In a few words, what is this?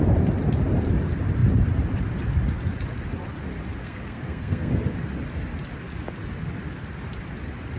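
thunderstorm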